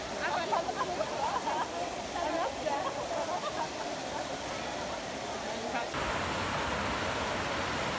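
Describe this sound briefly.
Water from the Trevi Fountain's cascades splashing steadily into its basin, under the chatter of a crowd.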